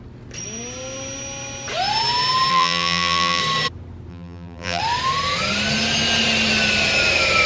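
Cordless drill driving screws through a caster's mounting plate into a pine board. The motor runs twice, each time with a whine that climbs in pitch as it spins up, and the second run ends in a sharp knock near the end.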